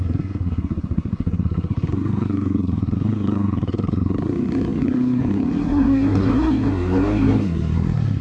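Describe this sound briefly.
Dirt bike engine running under the rider at low to moderate revs, rising and falling with the throttle.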